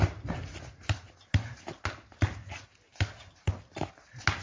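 A football being kicked and bouncing on stone paving during a rally, heard as a string of sharp knocks about every half second, mixed with shoe scuffs and footsteps.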